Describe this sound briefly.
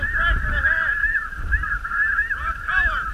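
A large flock of snow geese calling: a dense, continuous chorus of high yelping calls, with single louder calls standing out now and then as birds come closer. Wind rumbles on the microphone underneath.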